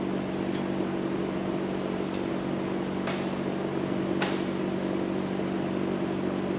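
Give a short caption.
Upright aerial work-platform lift's electric drive motor whining steadily as the platform rises.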